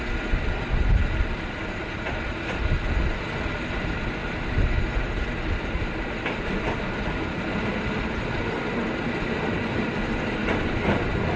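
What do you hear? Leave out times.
San Francisco cable car running uphill: the steady rumble and whine of the cable and wheels on the rails, with a few heavier clunks.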